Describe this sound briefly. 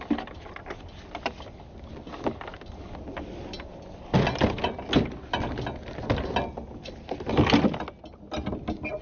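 Power equipment being stowed on a pickup truck bed: a run of knocks, clunks and rattles as a backpack leaf blower and string trimmers are handled and set into their racks.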